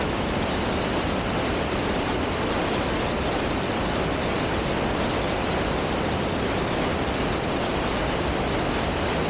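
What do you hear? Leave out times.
Mountain creek rushing as whitewater over boulders and small falls in a narrow rock gorge: a loud, steady rush of water with no let-up.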